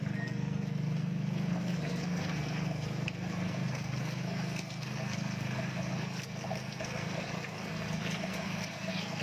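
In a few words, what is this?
engine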